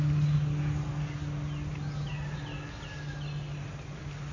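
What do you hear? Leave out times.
A steady low mechanical hum, like a motor running.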